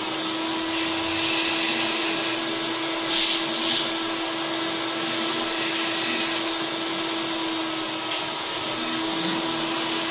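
Steady hiss with a constant low hum tone underneath, unchanging throughout, with a couple of faint soft ticks near the middle.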